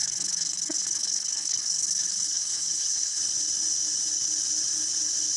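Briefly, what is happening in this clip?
Metal lathe turning a bronze bar, the cutting tool giving a steady high-pitched squeal over the hum of the running spindle.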